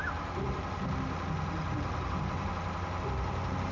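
Heavy machine's engine idling steadily, a low continuous rumble.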